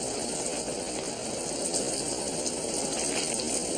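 Steady engine and road noise heard inside a moving vehicle's cab, an even rumble and hiss without any change in pace.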